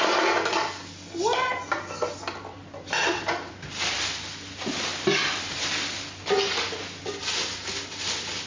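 Aluminium cooking pots clattering and knocking against each other as they are handled and unpacked, with the crinkle of plastic wrapping in irregular bursts.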